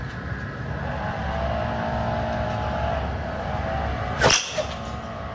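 Golf club striking a ball off a driving-range hitting mat on a full swing: one sharp crack about four seconds in.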